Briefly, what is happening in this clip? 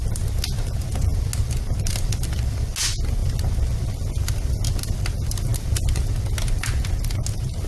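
Wood logs burning in a fireplace, crackling with scattered small snaps over a low steady background.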